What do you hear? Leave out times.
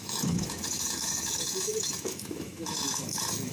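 Men's voices talking and calling out in the background while heavy wooden subwoofer cabinets are lifted and stacked.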